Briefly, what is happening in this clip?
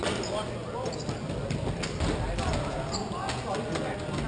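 Hockey sticks clacking against each other and the hard rink floor during play.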